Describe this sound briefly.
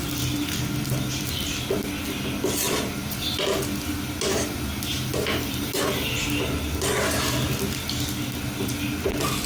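A metal spoon stirs vermicelli in sugared water in an aluminium kadhai, with faint, irregular clicks and scrapes of the spoon against the pan. A low steady hum runs underneath.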